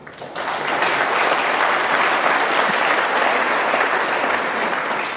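Snooker audience applauding a successful swerve escape from a snooker. The clapping builds up about half a second in, holds steady, and dies away near the end.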